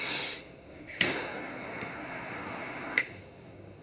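A pocket gas lighter being used to light a piece of trioxane fuel bar: a brief hiss, then about a second in a sharp click as the lighter is struck. Its flame hisses steadily for about two seconds, and a second click follows as it is let go.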